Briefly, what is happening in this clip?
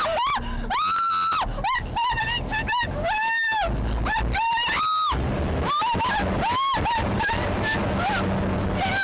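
A woman screaming and shrieking again and again into a headset microphone while the plane tumbles through aerobatic manoeuvres, loud over the steady drone of the aircraft engine.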